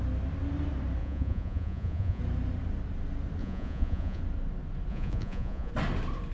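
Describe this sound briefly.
Alexander Dennis Enviro400 double-decker bus heard from inside: the diesel engine runs steadily and low.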